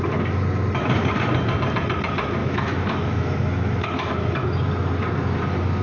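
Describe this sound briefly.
Excavator's diesel engine running steadily while its hydraulic breaker hammers at a masonry wall in rapid bursts.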